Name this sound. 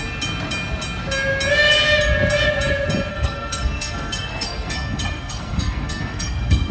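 crossing bell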